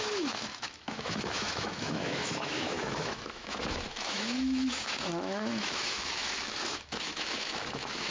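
Thin tissue paper rustling and crinkling as it is pulled and crumpled out of a cardboard shoebox to unwrap a pair of sneakers.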